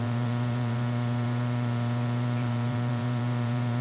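Steady electrical mains hum: a low, unchanging drone with a ladder of fainter overtones above it, and no other sound.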